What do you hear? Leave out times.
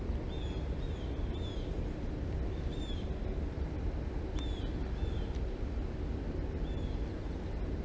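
Outdoor ambience: a steady low rumble, with a bird giving short, downward-slurred calls in twos and threes.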